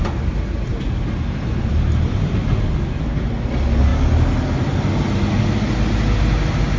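Steady low rumble of distant road traffic, growing a little louder about halfway through.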